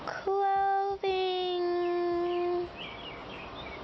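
A voice singing two long held notes on nearly the same pitch, a short one and then one about a second and a half long that sags slightly in pitch before it stops.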